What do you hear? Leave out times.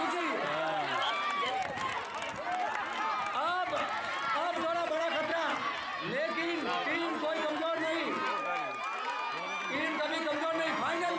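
Crowd of kabaddi spectators shouting and calling out, many voices overlapping at once.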